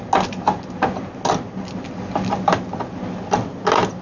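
Hard plastic parts of an R2-D2 model kit clicking and tapping as they are handled and taken apart. About ten irregular sharp clicks, the loudest a little before the end.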